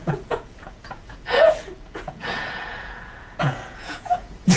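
A man and a woman laughing quietly: short stuttering laughs and breathy gasps, with a louder vocal burst near the end.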